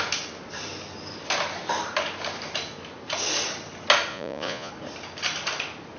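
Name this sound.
tablet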